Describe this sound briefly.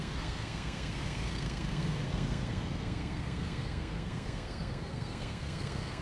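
Dense city street traffic, mostly motor scooters and small motorbikes with a few cars, a steady mix of small engines and tyres.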